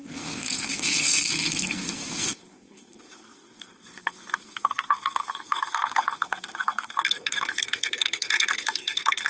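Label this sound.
stirring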